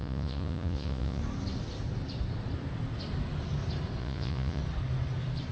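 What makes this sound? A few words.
traffic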